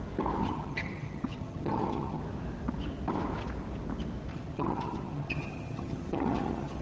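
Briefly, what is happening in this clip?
Tennis rally.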